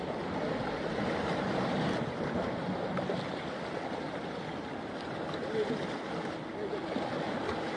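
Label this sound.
wind and waves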